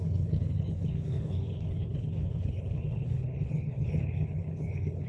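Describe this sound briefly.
Diesel locomotive and its passenger coaches passing.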